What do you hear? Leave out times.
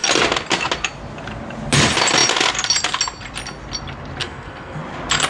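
Metal sockets and hand tools clinking and clattering as they are rummaged through in a toolbox.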